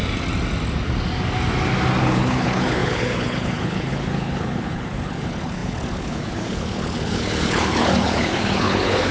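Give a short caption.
Boeing 747-400's four jet engines at takeoff thrust: a loud, steady jet roar as the jumbo rolls down the runway and lifts off, swelling and easing a few times as it passes.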